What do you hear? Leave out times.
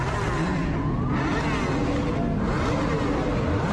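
Several car engines revving and accelerating past at close range, pitch sweeping up and down again and again.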